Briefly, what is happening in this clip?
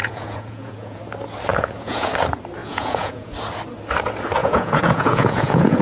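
Dry baking soda being crumbled and squeezed by hand: soft gritty crunching with scattered crackles.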